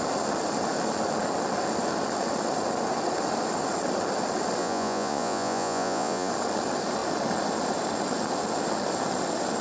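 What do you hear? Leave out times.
Water-jacketed pulse detonation engine fired on LPG and compressed air, running steadily with a continuous dense roar and no breaks.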